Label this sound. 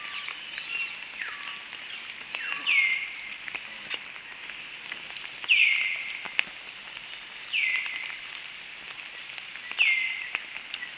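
animal call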